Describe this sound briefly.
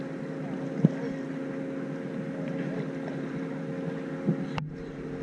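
A motor drones steadily at a low, even pitch.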